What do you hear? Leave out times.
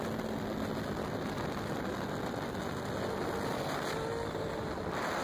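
Motorcycle riding at road speed, heard from the pillion of a 2008 Buell 1125R: its V-twin engine runs steadily with wind rushing over the microphone.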